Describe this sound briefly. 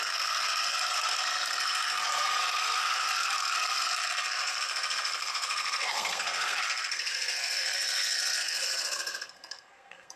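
Milling machine spindle driving a boring head that cuts the 2-inch low-pressure cylinder bore of a model traction engine's cylinder-block casting: a loud, steady rattling machining noise with a high whine.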